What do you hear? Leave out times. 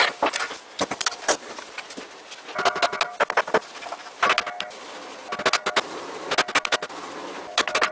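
Metal-on-metal clicks and clinks, many with a brief ring, in irregular clusters, as steel parts of a lathe headstock are handled and worked loose during spindle disassembly.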